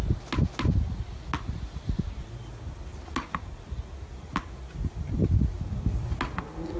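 A ball tossed against a brick wall and caught, giving sharp knocks every second or two over a faint low rumble.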